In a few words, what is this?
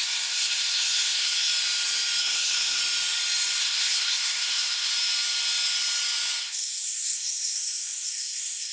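power planer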